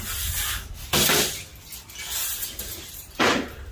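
A large finned copper-aluminum radiator coil is shifted and tipped over onto concrete, its metal scraping and clanking. A sharp clank comes about a second in, and a louder one about three and a half seconds in.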